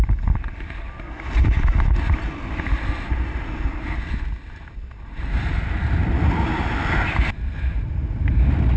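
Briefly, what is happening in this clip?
Rushing wind on the microphone of a paraglider's harness-mounted camera, swelling and fading several times as the wing is flown through acrobatic manoeuvres (SAT and dynamic full stall).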